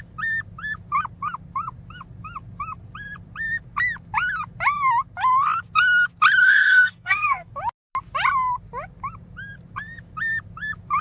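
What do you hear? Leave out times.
Very young pinscher puppy crying loudly.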